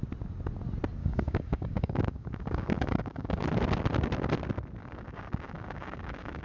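Wind buffeting the microphone at a car's open window, with crackles and thumps over the car's road noise. The buffeting is heaviest about halfway through.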